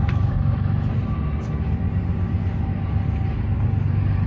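A steady low mechanical hum, like a motor running, with a few faint clicks.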